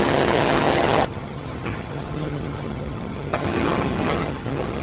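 A steady rushing noise cuts off about a second in. The door of an electric range oven is then opened, and the oven's wire rack slides out, ending in a sharp metal click.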